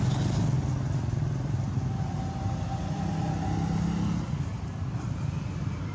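A motor vehicle's engine running steadily with a low hum that drops away about four and a half seconds in.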